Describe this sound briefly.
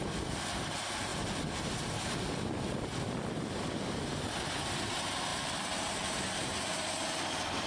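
John Deere 6630 tractor's diesel engine running steadily under load as it pulls a plough through the soil.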